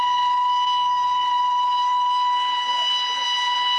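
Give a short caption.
A train whistle.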